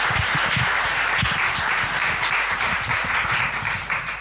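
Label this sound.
applause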